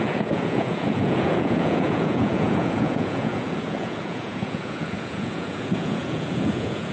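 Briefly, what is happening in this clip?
Thunder during a night thunderstorm.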